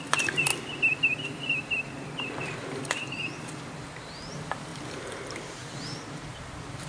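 Australian magpie calling: a wavering, warbling call held for about three seconds from about half a second in, with a few sharp clicks over it, then a few faint short chirps.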